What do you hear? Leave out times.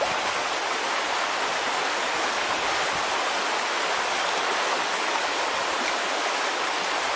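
Shallow gravel creek running steadily, an even, unbroken rush of flowing water.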